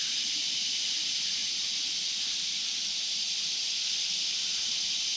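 Steady high-pitched drone of insects, an even hiss with no breaks or other events.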